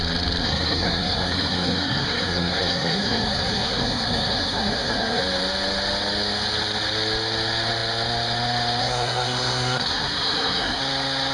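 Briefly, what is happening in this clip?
Goped GSR 25 scooter's small two-stroke engine running close to the onboard camera.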